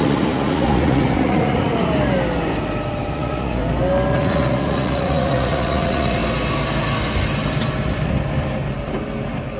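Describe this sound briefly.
Wheel loader's diesel engine working louder as it drives up and lifts its bucket.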